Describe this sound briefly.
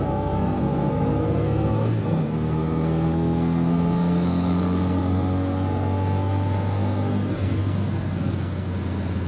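All-aluminum 427 ZL-1 V8 running, heard from inside the car's cabin.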